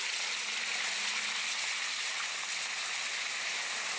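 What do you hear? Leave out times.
Off-road vehicles on a muddy track.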